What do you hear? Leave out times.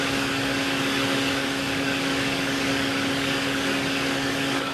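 Table saw with a dado blade running with a steady hum.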